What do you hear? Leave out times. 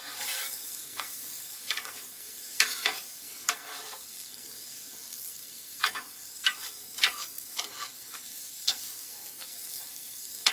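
Metal spatulas scraping and clacking on a hot flat-top griddle while tossing vegetables and fried rice, with irregular sharp clicks over a steady sizzle of food frying.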